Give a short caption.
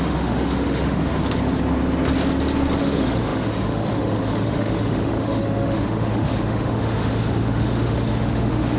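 Scania N94UD double-decker bus's diesel engine and drivetrain heard from inside the lower deck while riding: a steady drone with some rattling from the body.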